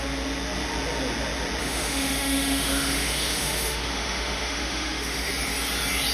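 Steel chef knife blade being ground on a belt-driven grinding wheel: a steady grinding hiss over the constant low hum of the drive.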